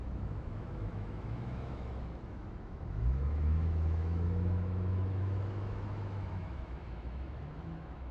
Berlin: Vermessungspunkt Friedelstraße / Maybachufer - Klangvermessung Kreuzkölln ::: 27.11.2010 ::: 13:43
Berlin, Germany, 27 November 2010